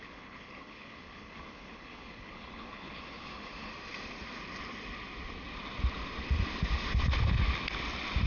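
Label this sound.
river rapid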